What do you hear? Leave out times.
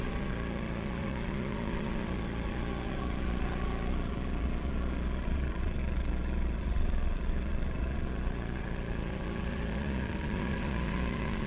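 Go-kart engine heard from the driver's seat, running hard through the laps, its pitch rising and falling over and over as the throttle is opened and eased.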